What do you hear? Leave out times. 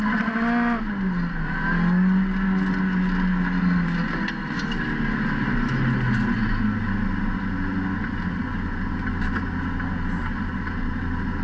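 Lotus Exige rallycross car's engine at racing revs, heard from inside the cockpit. The revs rise and fall several times.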